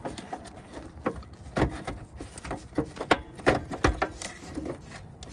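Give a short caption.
Irregular plastic clicks, taps and rubbing of hands fitting the retaining ring onto a new headlight bulb at the back of a Mercedes W124 headlight housing.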